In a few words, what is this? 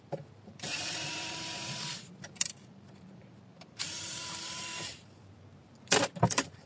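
cordless screwdriver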